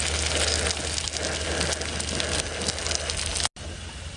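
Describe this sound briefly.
King mackerel steaks shallow-frying in a pan of hot oil, the oil sizzling with fine crackles over a steady low hum.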